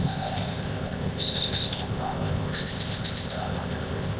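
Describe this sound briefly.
Insects chirping in a steady pulsing trill, over a low rumble and a few faint clicks.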